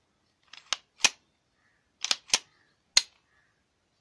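Semi-automatic pistol being worked by hand during a function check: a string of sharp metallic clicks from its slide and action, some coming in quick pairs.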